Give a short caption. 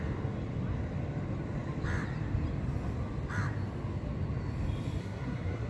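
Crow cawing.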